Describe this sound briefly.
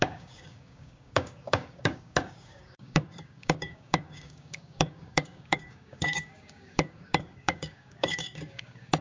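Cleaver chopping raw beef on a round wooden chopping block.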